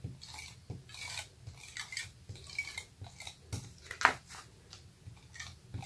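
Tape runner (tape pen) drawn along the edge of white card, laying glue tape with faint raspy strokes and paper rustling; one sharper rasp a little past four seconds in.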